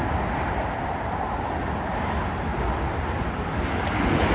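Jet engines of a Boeing 737 on its landing roll: a steady, even noise that grows louder near the end, mixed with wind on the microphone.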